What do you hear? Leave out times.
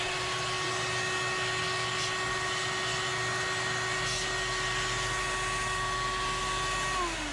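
Small wet/dry shop vac, run without filter or bag, running with a steady whine.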